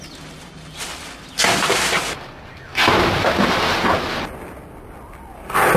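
Capped plastic water bottle of vinegar and bicarbonate of soda bursting under gas pressure: three sudden pops, each followed by about a second of fizzing spray.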